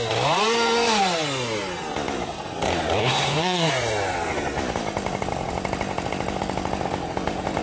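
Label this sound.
chainsaw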